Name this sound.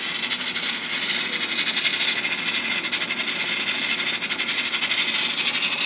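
rice cooker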